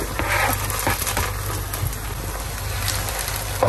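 Chopped onions sizzling in hot oil in a non-stick frying pan as sliced garlic is tipped in and stirred with a wooden spoon. A few sharp knocks of the spoon against the pan near the end.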